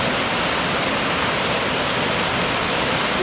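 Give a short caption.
Steady rushing of flowing river water.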